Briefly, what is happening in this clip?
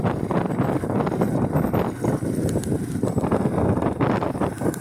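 Small motorcycle running along a dirt road, heard from the rider's seat, with wind buffeting the microphone and frequent knocks and rattles from the rough surface.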